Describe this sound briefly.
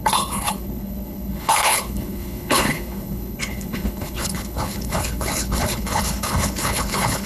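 Wire whisk beating a butter, honey and yogurt batter in a stainless steel mixing bowl: a fast, dense rattle of the wires against the steel that grows louder.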